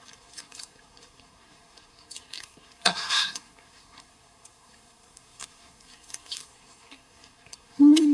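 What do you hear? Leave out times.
A woman eating soft porridge from a spoon: small clicks of the spoon against the bowl and mouth sounds of slurping and lip-smacking.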